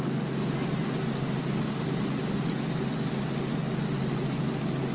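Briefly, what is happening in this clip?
Helicopter in flight, heard from inside the cabin: the engine and rotor make a loud, steady drone with a strong low hum.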